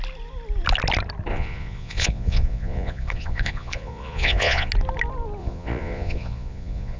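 Water splashing and sloshing around a swimmer as a spearfisher moves through a river at night. There are several sharp splashes, the loudest about a second in and about four and a half seconds in.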